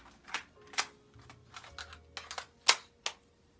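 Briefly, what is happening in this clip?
Sharp, irregular clicks and clacks of a handgun being handled in gloved hands: about a dozen.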